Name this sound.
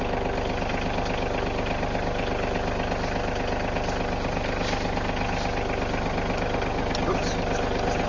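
tractor engine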